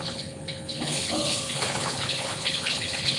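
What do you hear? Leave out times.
Chicken nuggets going into hot cooking oil in a wok.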